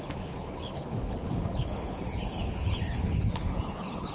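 Small birds chirping in short, scattered notes over a low, uneven rumble of wind on the microphone.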